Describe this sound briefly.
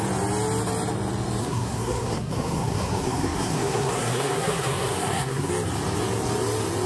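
Several demolition derby cars' engines revving hard and dropping off, many at once and overlapping, as the cars accelerate and ram one another.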